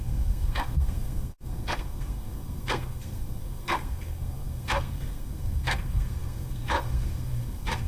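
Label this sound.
clock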